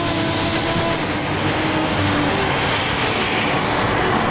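BAE Hawk T.1 jet trainer taxiing, its Rolls-Royce Turbomeca Adour turbofan at low taxi power: a steady jet rush with faint whining tones, growing slightly fuller in the second half.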